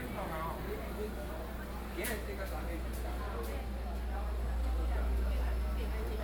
金山區大同里, New Taipei City - Walking through the traditional market
Walking through the traditional market
Sony PCM D50+ Soundman OKM II